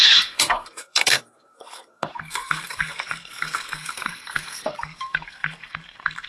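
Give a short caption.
A church-key opener punches into a can of evaporated milk with a few sharp clicks.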